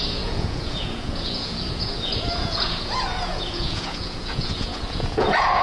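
A pack of dogs moving about together, with small scuffling sounds, and one dog gives a loud bark near the end.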